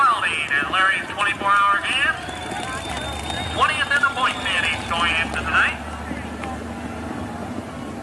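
Dirt-track modified race cars' engines racing past at full throttle, the pitch swooping up and down as cars go by. About five and a half seconds in, the engine noise settles into a steadier, quieter drone.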